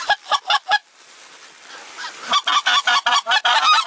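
Mouth-blown goose call imitating white-fronted geese, sounded in short, evenly spaced honks. Four notes open, then a pause of about a second and a half, then a faster and louder run of honks.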